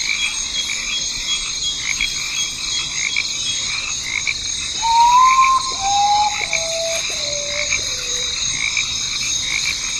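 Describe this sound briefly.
Night rainforest insect chorus of crickets and katydids, a steady shrill trill.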